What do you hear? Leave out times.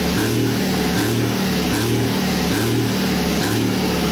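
Large diesel engine running at raised speed.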